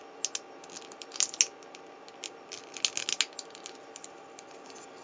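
Small plastic model-kit parts clicking and tapping as they are handled and pressed together, in scattered quick clicks with two short clusters, over a faint steady hum.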